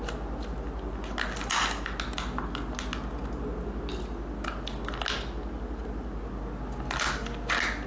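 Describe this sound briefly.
Plastic Kinder Joy egg capsules and toy packaging handled and opened by hand: scattered sharp plastic clicks and snaps with bursts of crinkling.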